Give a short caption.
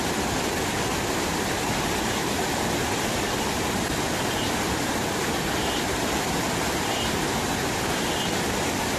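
Steady rushing of a flood-swollen, muddy river pouring over rock rapids.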